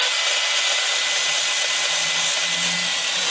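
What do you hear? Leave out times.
Chainsaw with its bar nose worked back and forth against poplar wood like a sander, heard as a faint, steady hiss.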